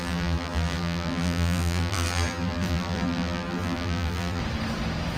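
Low, steady hum of room tone with a few faint clicks, the clearest a little before the middle.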